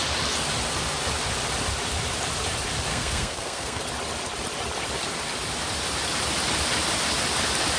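Heavy tropical downpour pelting the swamp water and an open boat: a steady hiss of rain with a low rumble underneath that eases slightly about three and a half seconds in.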